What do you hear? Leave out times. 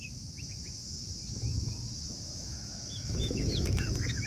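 Short bird chirps scattered throughout over a steady high insect drone.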